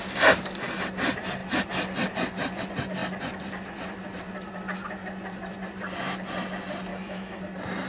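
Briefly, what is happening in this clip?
Knife blade sawing back and forth through styrofoam to trim a cut-out slot.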